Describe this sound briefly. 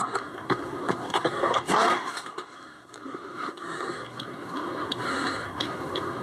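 Plate-loaded strongman yoke clanking and rattling as it is carried.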